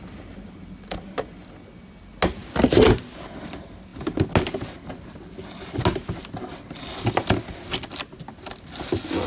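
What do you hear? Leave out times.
Fingernails picking and peeling stickers off a clear plastic mug box: scattered sharp clicks and taps of nails on flexing plastic.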